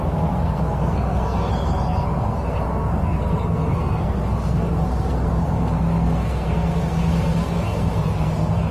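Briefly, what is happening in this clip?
Outdoor field ambience: a steady low rumble with a constant hum, and small birds chirping faintly.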